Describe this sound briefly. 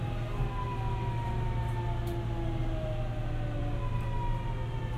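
Busan Metro 2000 series subway car riding sound.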